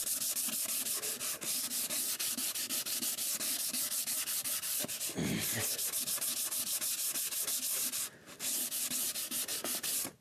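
Hand sanding the top of a wooden drawer with a sheet of 240-grit sandpaper: quick, even back-and-forth rubbing strokes, the fine final pass that meets little resistance. The strokes pause briefly about eight seconds in and stop about ten seconds in, followed by one small click.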